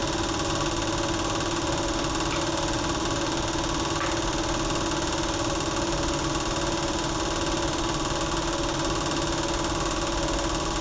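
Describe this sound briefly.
Film projector running: a steady mechanical whir and hum that does not change.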